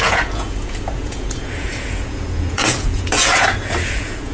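Metal ladle scraping and clinking against the frying pan as thick gravy is scooped out into a serving bowl: one scrape at the start and two more about three seconds in, over a low steady hum.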